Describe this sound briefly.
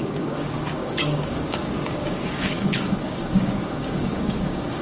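Close-miked eating of boiled seafood: chewing and wet mouth sounds, with scattered small clicks from fingers and shells.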